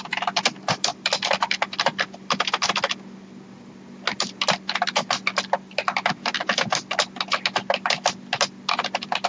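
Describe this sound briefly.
Typing on a computer keyboard: fast runs of keystrokes in bursts with short pauses while a line of text is entered. A faint steady low hum runs underneath.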